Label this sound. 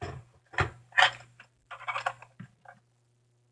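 sling clip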